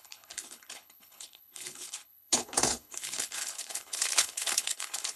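Clear plastic bag crinkling and rustling as a grey plastic model-kit sprue is handled and drawn out of it: only a few faint rustles at first, then steady rapid crinkling from about halfway in.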